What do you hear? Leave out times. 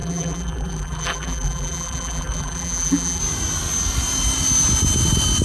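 Blade 230S electric RC helicopter in flight.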